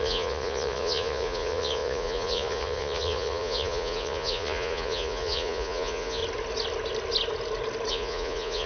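Water pouring and trickling steadily, with a constant hum and short high falling notes about two or three a second.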